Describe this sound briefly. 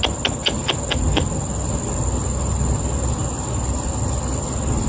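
Steady high-pitched insect trill.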